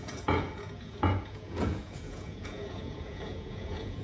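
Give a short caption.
A new Eclipse 4-inch cast bench vise being worked by its screw handle, the jaws winding smoothly with a low mechanical turning sound. Several sharp metal clanks come from the handle and vise.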